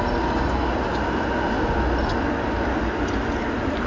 Sound effects > Vehicles
Uniform audio of bus moving, recorded with iphone 8
driving, vehicles